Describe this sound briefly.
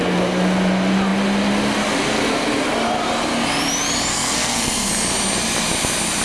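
Super stock pulling tractor's turbocharged diesel engine revving up under full load as it drags the weight sled.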